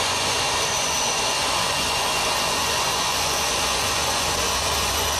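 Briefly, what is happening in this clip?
Makita slide compound miter saw's motor running at full speed.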